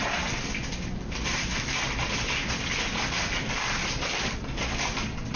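Foil trading-card pack wrapper crinkling as it is handled and opened: a run of short, irregular crackles.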